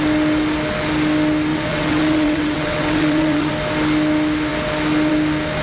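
Steady loud static hiss with a low electrical hum, and a buzzing tone that pulses on and off about once a second, typical of the audio channel of an analog FPV video receiver.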